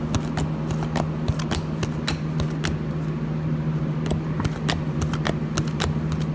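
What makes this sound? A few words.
trading cards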